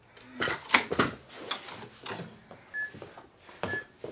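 Metal clicks and clanks from PowerBlock adjustable dumbbells being lifted out of their stands and handled. A cluster of sharp knocks comes about a second in, followed by a few lighter clinks.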